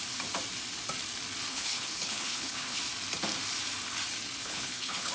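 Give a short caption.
Sliced fuki (Japanese butterbur) stalks sizzling in hot oil as they are stir-fried in a nonstick frying pan, a wooden spatula stirring and tapping against the pan. Two knocks stand out.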